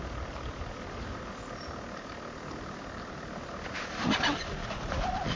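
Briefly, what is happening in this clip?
Low, steady wind rumble on the microphone.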